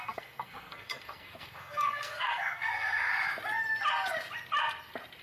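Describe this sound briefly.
Roosters crowing again and again, some crows overlapping, with chickens clucking between them.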